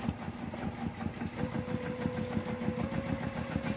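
Juki TL-2010Q straight-stitch sewing machine running steadily during free-motion quilting with the feed dogs dropped: the needle strokes in a fast, even rhythm. A motor whine comes in about one and a half seconds in and rises slightly in pitch near the end as the machine speeds up.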